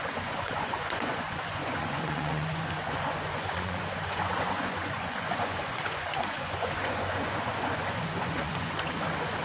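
Steady rush of a river current flowing, with two sharp clicks close together about a second in.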